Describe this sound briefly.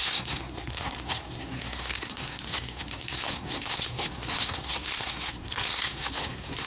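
Clear slime packed with pearl beads being squeezed and kneaded by hand, with a dense, irregular crackling all through.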